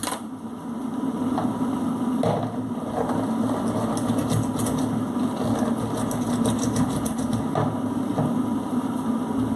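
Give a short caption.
Kitchen sink work: utensils, bowls and produce knocking and clattering against a stainless-steel sink and counter in scattered sharp clicks, over a steady low hum.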